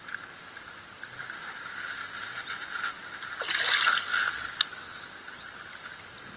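A hooked chub splashing in shallow water at the bank, with a burst of splashing about three and a half seconds in and a sharp click just after.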